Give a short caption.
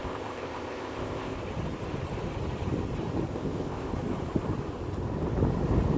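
Toyota 4Runner driving on a paved road, heard from inside the cabin.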